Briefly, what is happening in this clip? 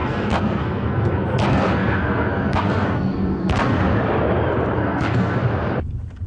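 Gunfire on a tank range: about seven sharp shots at uneven intervals over the steady running of tank engines.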